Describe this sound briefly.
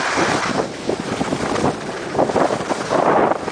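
Skis scraping and hissing over packed snow through a series of turns, each turn a swelling rush of noise, with wind buffeting the microphone.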